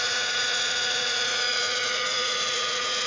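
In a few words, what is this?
RC helicopter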